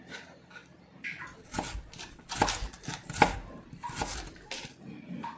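Serrated kitchen knife cutting florets off a raw cauliflower head on a plastic cutting board: a run of crunching cuts and knocks, sparse at first and loudest between about one and a half and four and a half seconds in.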